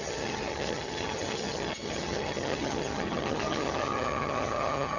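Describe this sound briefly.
Union Pacific mixed freight train of covered hoppers and tank cars rolling past at speed, its wheels clattering over the rail joints with a steady squeal.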